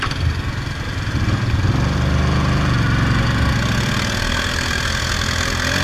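ATV engine running steadily at low speed, a little louder from about one and a half seconds in, with a couple of short clicks near the start.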